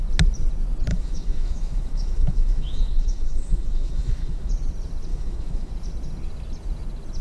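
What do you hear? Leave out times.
Birds chirping and calling here and there over a steady low rumble on the microphone, with two sharp clicks a little before and just after the midpoint.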